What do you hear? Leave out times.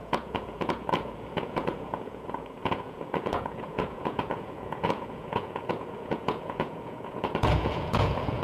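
Fireworks display.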